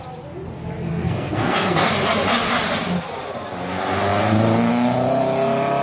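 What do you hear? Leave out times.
Racing car engines accelerating hard up the hill, the pitch climbing and dropping back with each gear change.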